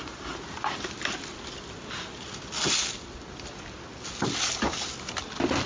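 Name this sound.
sugar scooping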